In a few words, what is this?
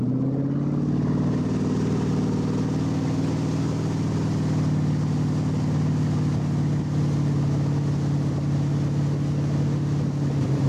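motorboat engine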